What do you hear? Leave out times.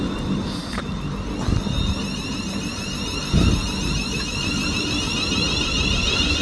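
Electric multiple-unit train pulling away from a station, its traction motors giving a whine that climbs in pitch again and again as it accelerates over a low rumble.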